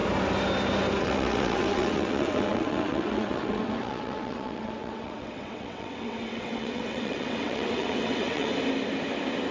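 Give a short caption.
Czech class 749 'Bardotka' diesel-electric locomotive passing with an express train.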